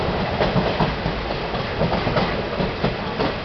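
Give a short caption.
A passenger train passing close by on the next track, heard through the open window of a moving train: a loud rushing rumble with a rapid clatter of wheels over rail joints.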